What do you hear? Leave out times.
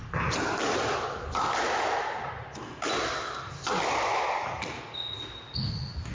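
A squash rally: a string of sharp racket-and-ball hits.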